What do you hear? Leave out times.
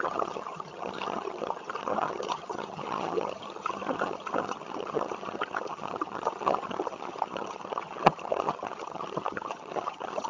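River water lapping and gurgling against a kayak's hull, with many small splashes and drips throughout.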